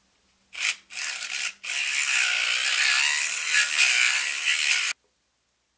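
Small handheld battery mixer (milk-frother type) whirring in a small plastic cup as it blends purple mica powder into lavender essential oil: two short bursts about half a second in, then a steady run of about three seconds that cuts off suddenly.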